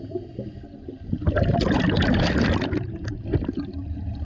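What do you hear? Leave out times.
Scuba regulators heard underwater.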